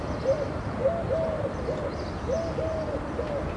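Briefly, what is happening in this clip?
A dove cooing, faint, in short rising-and-falling coos that come in groups of two to four, repeated over a quiet room background.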